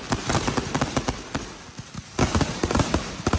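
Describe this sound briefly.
A barrage of canister firework shells, about a hundred fired together.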